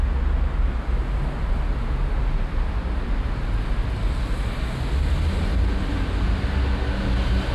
cologne, hansaring, unter bahnbrücke und haltestelle
unter bahnbrücke - verkehr, bahnüberfahrten, menschen
project: social ambiences/ listen to the people - in & outdoor nearfield recording